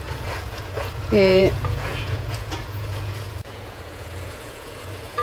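Wooden spoon stirring and scraping a thick onion-tomato masala with ginger-garlic paste in an aluminium pot as it fries, over a low steady hum.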